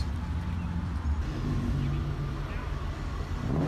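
Low, steady rumble of a tow vehicle and the wooden flatbed trailer it pulls rolling slowly over pavement, heard from the open trailer bed.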